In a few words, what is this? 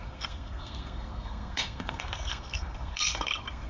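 hammering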